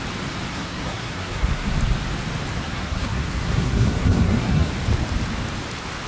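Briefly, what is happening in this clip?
Steady rain with rolling thunder.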